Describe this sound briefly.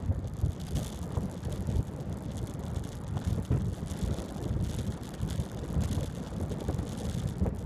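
Steady wind buffeting the microphone of a camera riding along a road, a loud low rumble with road noise mixed in.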